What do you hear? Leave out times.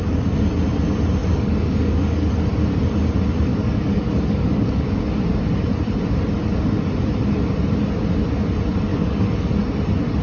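Airbus A319 cabin noise heard from a window seat over the wing on final approach.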